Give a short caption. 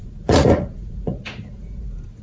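Hand tools clicking and knocking on a wooden workbench as thin coax cable is stripped: side cutters snipping at the insulation and metal pliers being set down on the wood. There are about six separate sharp clicks and knocks.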